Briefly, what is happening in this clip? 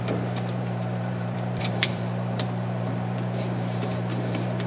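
Scattered light metallic clicks of a hand tool tightening a worm-drive hose clamp on a rubber breather hose.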